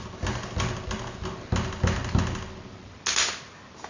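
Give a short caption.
Irregular taps and knocks with quiet stretches between them.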